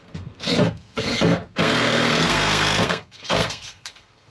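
Cordless drill run in two short bursts, the first rising in pitch, then held steady for about a second, then one more short burst.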